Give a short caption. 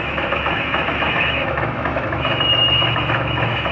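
Old lathe running with a motorcycle wheel hub spinning in its chuck while a boring tool cuts inside the hub's bearing bore. A steady mechanical clatter with fast, even ticking underneath.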